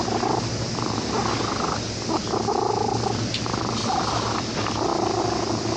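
Domestic cat purring in repeated swells while being stroked, purring with pleasure.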